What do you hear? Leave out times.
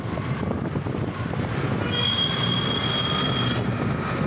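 Dense road traffic heard from among the moving vehicles, with several car horns honking.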